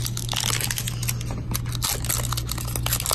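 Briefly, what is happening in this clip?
Foil wrapper of a trading-card pack being torn open and crinkled by hand.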